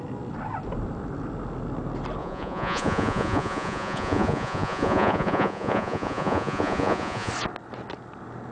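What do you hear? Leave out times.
Toyota Land Cruiser HDJ81's 4.2-litre straight-six turbo diesel idling steadily.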